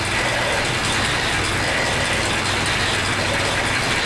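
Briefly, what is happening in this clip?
Indoor bike trainer and drivetrain whirring steadily under constant pedaling, with a low hum and a faint high whine.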